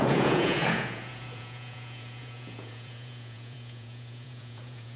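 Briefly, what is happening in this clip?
Powered sheet-metal brake working 16-gauge steel. A steady low hum runs under a few faint metal clicks as the sheet is set in place.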